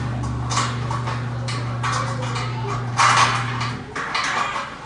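Irregular scrapes and rustles of computer table parts being handled during assembly, roughly once a second, the loudest about three seconds in, over a steady low hum that stops about three and a half seconds in.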